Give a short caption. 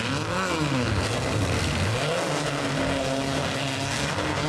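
Demolition derby compact cars' engines running and revving over a steady noise.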